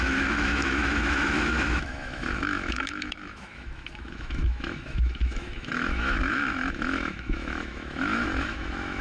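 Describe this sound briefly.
KTM 350 four-stroke dirt bike engine revving up and down as it rides a trail, recorded from the rider's helmet with wind buffeting the microphone.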